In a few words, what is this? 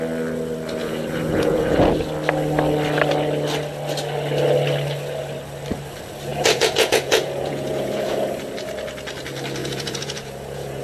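paintball gun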